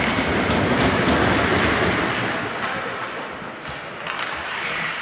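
Ice hockey skates scraping and carving the ice, with scattered sharp clicks of sticks and puck. The noise grows gradually quieter.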